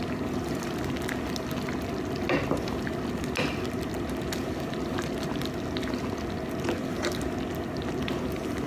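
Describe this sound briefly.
Thick lentil soup bubbling steadily in a pan while a wooden spatula stirs it.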